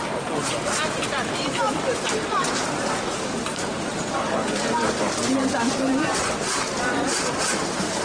collection of money
guy collecting money for starving circus animals.
recorded nov 17th, 2008.